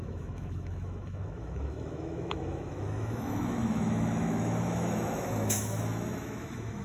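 2023 IC CE school bus's engine running as the bus approaches, growing louder about three seconds in and loudest around four to five seconds, with a short hiss of air from the air brakes near six seconds in.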